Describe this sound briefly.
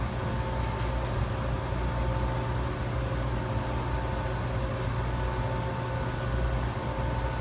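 Steady mechanical hum of an equipment room, with a low rumble and a few faint held tones, like fans and electrical gear running.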